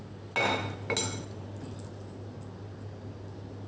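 Ceramic bowl clinking twice while being eaten from, about half a second in and again half a second later, each clink ringing briefly.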